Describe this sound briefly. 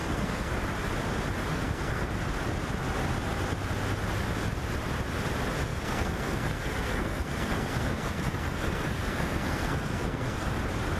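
Steady wind rush buffeting the microphone of a camera mounted on a moving 2005 Honda VFR800, with the bike's V4 engine running beneath it at a steady cruise.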